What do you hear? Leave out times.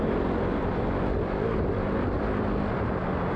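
Single-cylinder engine of a KTM RC 200 motorcycle running under way. Its note rises and falls several times as the throttle and gears change.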